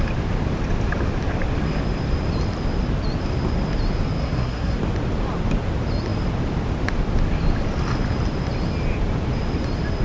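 Double-bladed kayak paddles dipping into the water and dripping, over a steady low rush of water and wind noise, with a few light clicks.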